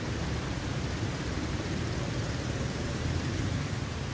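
Heavy monsoon rain falling steadily, with motor traffic on the wet road underneath as a low, continuous rumble.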